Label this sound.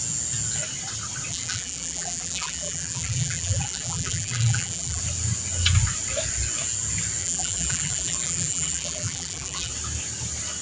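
insects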